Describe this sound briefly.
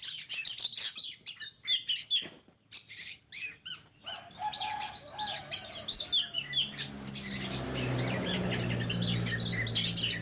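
Caged oriental magpie-robins (kacer) giving short sharp chirps and calls, with bursts of wing flapping in the cages.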